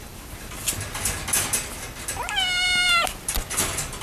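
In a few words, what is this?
kitten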